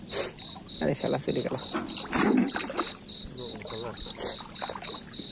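Crickets chirping in a steady high pulse, about three chirps a second, with muffled voices and a few sharp clicks or knocks mixed in.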